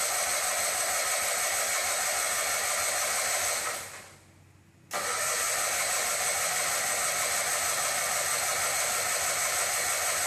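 Air Horse aircraft tug running steadily with a loud, hissy, high-pitched whir. It drops away about three and a half seconds in and cuts back in suddenly about a second later.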